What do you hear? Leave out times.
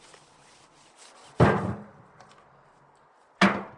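Split firewood being handled.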